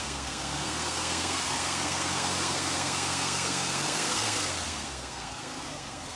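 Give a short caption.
1968 Karmann Ghia's air-cooled flat-four engine revved by hand at the carburettor: two quick blips.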